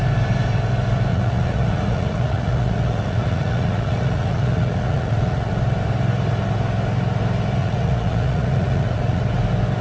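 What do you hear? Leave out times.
Heavy diesel truck engines running steadily, a low continuous drone that holds without revving.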